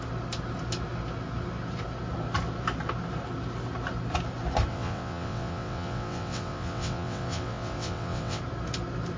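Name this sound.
air conditioner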